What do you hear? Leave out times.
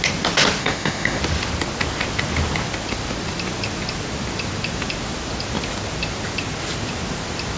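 A sharp click.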